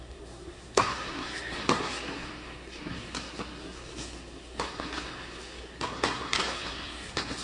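Tennis ball knocks on the court and racket, with players' footsteps: two sharp hits about a second apart near the start, then a quick run of them from about six seconds in.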